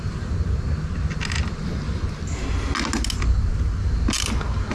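Metal battery cable ring-terminal lug and hardware clinking against the battery terminal posts as the cable is fitted: a single click about one and a half seconds in, a quick cluster of clicks around three seconds, and two more near the end, over a low steady rumble.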